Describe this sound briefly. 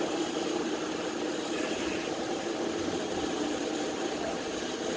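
Steady running hum and noise inside a moving public transit vehicle.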